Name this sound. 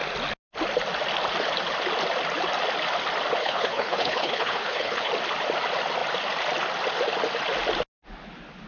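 brook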